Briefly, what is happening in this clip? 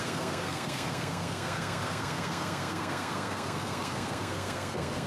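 Hire cruiser's inboard engine running with a low steady hum while the boat manoeuvres, under a wash of wind and lapping river water.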